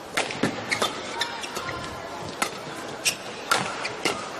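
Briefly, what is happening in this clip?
Badminton rally.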